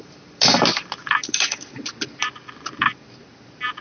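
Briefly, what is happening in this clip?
Hands handling a trading card and clear plastic card holders on a padded playmat: a string of light clicks, taps and rustles.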